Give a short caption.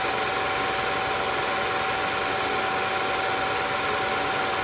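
16mm film projector running: a steady mechanical whir and hiss with a few constant whining tones.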